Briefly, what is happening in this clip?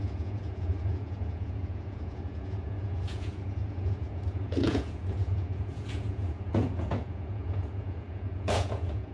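Kitchen handling sounds: a handful of sharp knocks and clicks.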